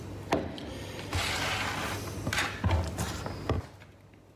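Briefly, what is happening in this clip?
Chef's knife slicing raw peeled potatoes thin and fast.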